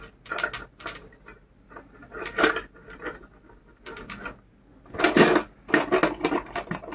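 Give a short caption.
Irregular short rustles and light clicks of handwork: yarn and a crocheted bag being handled while a crochet hook works yarn through a metal purse frame.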